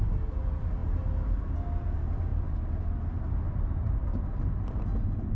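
Steady low rumble of a car's road and engine noise heard from inside the moving car's cabin.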